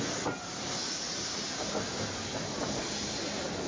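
SECR C class steam locomotive No. 592 shunting, with a steady hiss of escaping steam. A sharp knock comes about half a second in, followed by a few lighter knocks.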